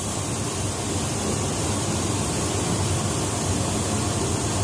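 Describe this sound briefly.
Paint booth ventilation running steadily with a low hum.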